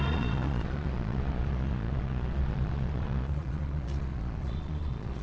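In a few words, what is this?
traffic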